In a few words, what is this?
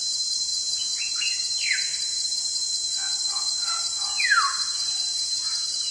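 insects and bird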